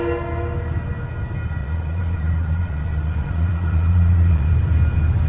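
The last of a diesel locomotive's horn dies away about half a second in, then the low rumble of an approaching freight train hauled by DFB and DXC class diesel-electric locomotives grows steadily louder.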